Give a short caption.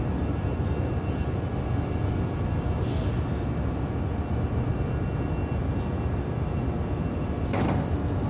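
Steady drone of industrial laundry machinery with faint high whines.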